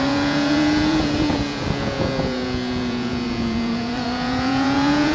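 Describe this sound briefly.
Sport motorcycle's engine heard from onboard over rushing wind. The revs fall as the bike brakes hard from high speed and stay low through a slow corner.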